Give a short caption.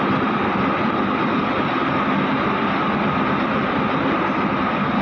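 Steady, loud machinery noise that never changes, with no clangs or knocks from the steel plates.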